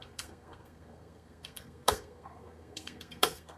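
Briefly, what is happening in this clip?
Computer keyboard typing.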